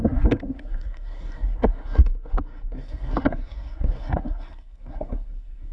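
Water sloshing and rushing, with irregular knocks, as a pool leaf-rake net on its pole is swept through the water and raised toward the surface; it gets quieter near the end.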